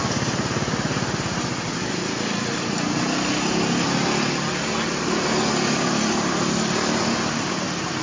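A motor engine running, its low hum rising a little through the middle and easing off near the end, over a steady high hiss.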